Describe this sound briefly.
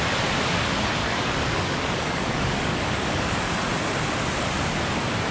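Krka River water rushing steadily over shallow travertine cascades close by, an even unbroken rush of falling water.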